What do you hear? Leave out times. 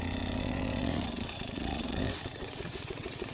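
KTM 300 EXC single-cylinder two-stroke enduro engine on the move, its revs rising and falling with the throttle.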